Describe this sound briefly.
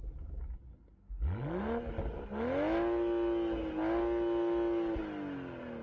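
Toyota GR Supra's 3.0-litre inline-six exhaust, revving and accelerating in several short takes that cut abruptly: the pitch sweeps up and falls back.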